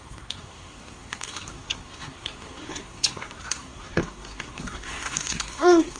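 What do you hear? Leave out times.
Soft close-mic chewing and eating sounds, with scattered light clicks of a fork on a plate.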